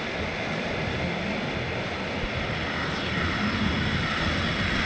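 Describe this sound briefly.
An aircraft passing, its engine a steady rush with a high whine.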